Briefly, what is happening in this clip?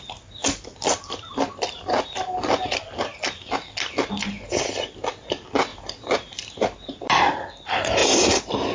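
Close-miked mouth sounds of a person eating.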